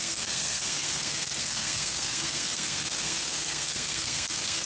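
Steady rain falling, with water running off a roof onto plants: an even hiss with scattered sharper drips, one louder about four and a half seconds in.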